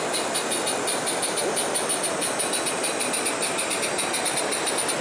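Model narrow-gauge saddle-tank steam locomotive chuffing steadily as it hauls its train, about six beats a second.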